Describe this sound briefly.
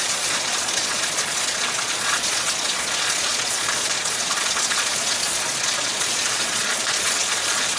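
Heavy rain falling steadily on trees and an open yard: an even hiss made of countless small drop impacts, with no thunder.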